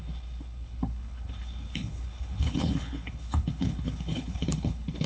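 Scattered small clicks and taps of a tiny rubber food-shaped puzzle eraser being pulled apart and pressed back together by fingers, over a low steady hum.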